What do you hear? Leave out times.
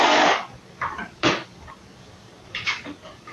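Handling noises from an electric jigsaw and its power cord being moved about: scattered short knocks and clicks.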